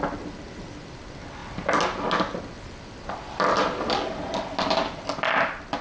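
Go stones clicking and clattering against each other and the wooden board as several are picked up off the board and dropped onto a pile, in a few uneven bursts with the loudest clatter near the end.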